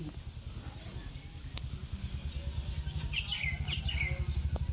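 Insects chirping in a steady pulsing rhythm of about two to three pulses a second, with a few bird chirps around the middle. A low rumble underneath grows louder in the second half.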